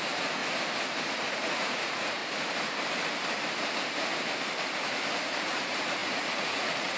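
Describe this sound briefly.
Muddy floodwater pouring over a low river weir and churning below it: a steady, even rush of water. The river is swollen after heavy rain.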